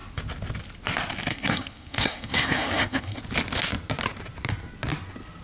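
Scissors cutting open a kraft paper envelope, then paper crinkling and rustling as the package is opened and handled, with many sharp crackles and snaps.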